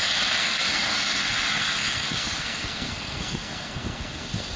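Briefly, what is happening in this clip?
Eurocopter EC135 air ambulance helicopter idling on the ground before take-off: steady turbine whine with main-rotor and fenestron tail-rotor noise, with gusts of wind on the microphone.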